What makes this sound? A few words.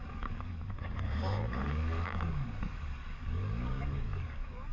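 UTV engine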